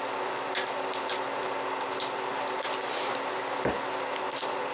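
Foil card-pack wrapper crinkling in the fingers as it is peeled open: a few short, separate crinkles, with one dull bump a little before four seconds in.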